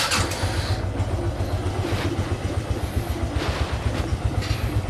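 Motorcycle engine running at low revs, a steady low throb with fast uneven pulses, and a brief knock just after the start.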